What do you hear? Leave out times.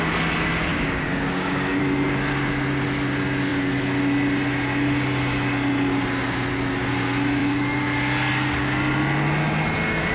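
Snowmobile engine running under way.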